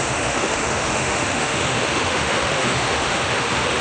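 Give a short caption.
Water pouring out of a corrugated metal culvert pipe and cascading down rocks into a creek pool: a steady rush of falling water.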